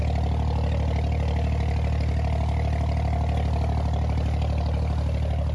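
Diesel engine of an abra, a wooden Dubai Creek water taxi, running steadily under way with a fast, even pulsing beat.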